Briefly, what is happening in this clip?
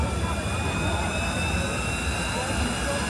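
Jet-powered fire truck's turbine engine winding up at the far end of a drag strip: a high whine that rises slowly and steadily in pitch and grows a little louder, over the murmur of a grandstand crowd.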